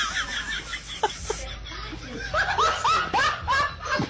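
A person laughing: a run of short, high-pitched laughs that comes quicker in the second half.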